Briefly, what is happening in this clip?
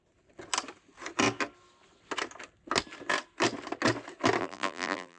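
Hatchet blows knocking and cracking against a locked ATM cash box, many strikes in quick runs with short pauses, breaking it open.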